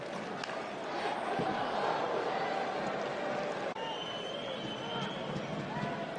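Ballpark crowd murmuring, with one sharp crack of a bat meeting a slider about half a second in: the ball is hit hard into the ground and goes foul.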